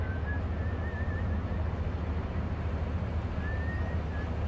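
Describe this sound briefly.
Steady outdoor background noise, a constant low rumble with hiss, like passing traffic.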